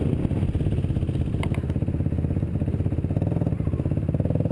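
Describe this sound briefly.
Dirt bike engine running slowly at low revs close up.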